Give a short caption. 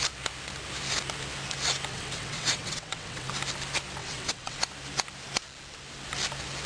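Large fixed-blade Fox ST3-F knife cutting into a wooden branch.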